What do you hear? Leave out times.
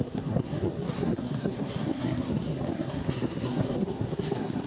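Class 37 diesel locomotive 37676, with its English Electric V12 engine, working hard under power, heard close up from the open window of the coach behind it.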